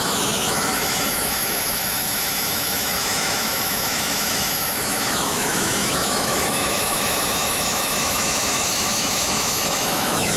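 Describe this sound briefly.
Acetylene torch flame burning with a steady rushing hiss while brazing a copper refrigerant line joint. Its tone sweeps slowly up and down a few times as the flame is moved around the joint.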